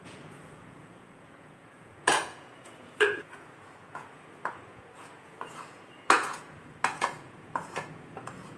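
Metal spoon clinking and scraping against a plastic bowl while oil is stirred into dry gram flour: about a dozen sharp, irregular clinks, the loudest about two and six seconds in.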